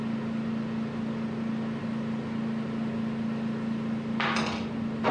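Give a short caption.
A steady low hum throughout.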